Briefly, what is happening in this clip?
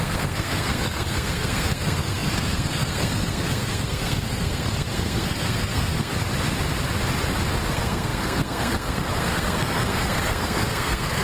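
Steady rush of airflow over a camera mounted on the wing of a glider in flight: loud, even wind noise with no engine tone in it.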